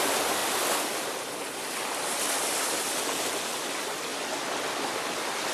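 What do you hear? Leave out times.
Small waves breaking and washing up a sandy beach.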